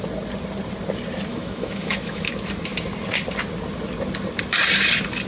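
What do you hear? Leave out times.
Handling noise: a foil cream-cheese wrapper crinkling as it is worked and scraped, with a few sharp clinks and knocks of cookware.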